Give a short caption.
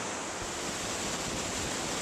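Steady rush of snowmelt-swollen whitewater tumbling over granite boulders in a mountain river. Its level steps a few times as the sound jumps between spots.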